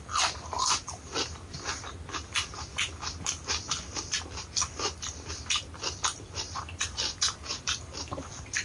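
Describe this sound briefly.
A person chewing food close to the microphone.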